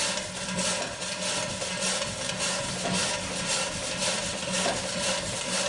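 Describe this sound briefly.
Small stationary steam engine being started.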